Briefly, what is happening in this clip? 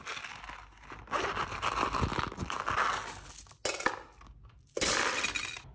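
Hard plastic toy cases handled and clicked open by hand, knocking against each other in a clear bowl: irregular clacks, clicks and crackling, scraping rustles.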